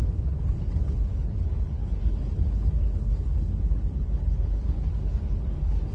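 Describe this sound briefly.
Steady low rumble of a car's engine and tyres on a wet road, heard from inside the cabin while driving.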